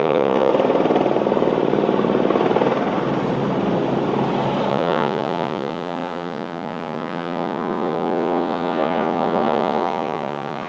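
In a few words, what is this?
helicopter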